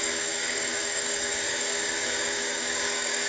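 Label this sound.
CNC mill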